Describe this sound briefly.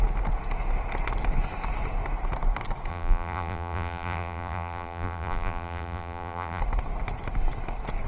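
Steady rush of wind and tyre noise picked up by a GoPro on a Mongoose mountain bike riding along a paved street, with small rattles and clicks from the bike.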